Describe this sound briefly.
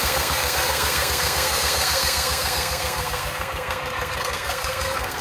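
Single-cylinder diesel engine of a three-wheeled công nông dump truck running with a steady, even chug.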